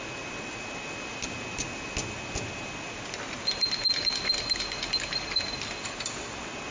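Light sharp clicks and ticks over a steady hiss. About three and a half seconds in comes a quick run of ringing ticks, about six a second, which ends about two seconds later.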